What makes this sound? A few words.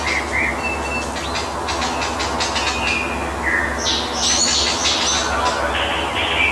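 bird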